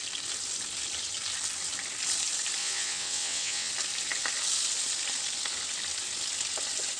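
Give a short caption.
Whole koi fish (climbing perch) sizzling as they fry in hot mustard oil in a wok.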